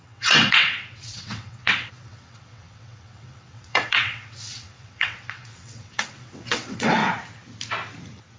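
Snooker balls clicking: the cue tip striking the cue ball and the cue ball knocking into the object balls. It comes as a series of sharp clicks with quiet between, the loudest pair about half a second in.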